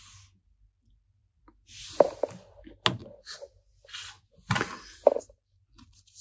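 Plastic action figures handled on a wooden tabletop: soft rustling with several sharp separate plastic clicks and knocks.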